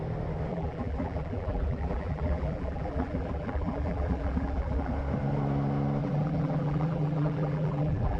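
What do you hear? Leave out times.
Yamaha MT-09's three-cylinder engine running at road speed, ridden on the open road.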